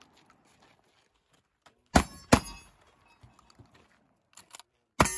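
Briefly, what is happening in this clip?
A black-powder 12-gauge shotgun fires two shots in quick succession.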